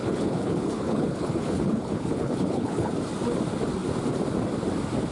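Steady wind noise on the microphone over the rush of breaking surf.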